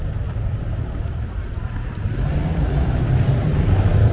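City street traffic: the low rumble of a motor vehicle's engine close by, growing louder in the second half.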